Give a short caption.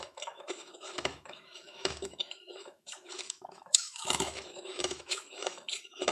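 Lump of ice being bitten and chewed, with irregular crunching and crackling throughout.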